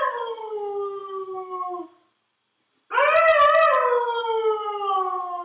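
Husky howling: two long howls a second apart. Each swells and then slides slowly down in pitch. The second starts about halfway through and is still sounding at the end.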